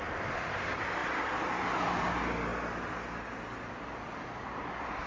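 Road traffic: cars passing on the street, with tyre and engine noise swelling and easing, loudest about two seconds in and again near the end.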